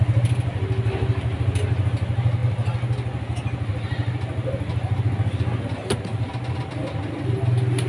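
A low, steady motor rumble with a fast pulsing beat, fading slightly toward the end, with a few light clicks over it.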